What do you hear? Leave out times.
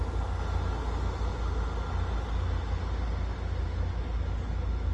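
Class 159 diesel multiple unit's diesel engines pulling away into the distance, heard as a low, steady rumble.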